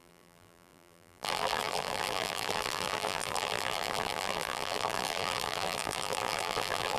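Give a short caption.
Hand-cranked plastic circular knitting machine running, a fast, dense clatter of its needles clicking round as the crank is turned.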